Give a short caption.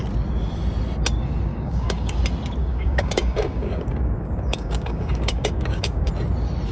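Camp cooking gear being handled: scattered light metallic clicks and knocks over a steady low rumble, with a few faint bird chirps.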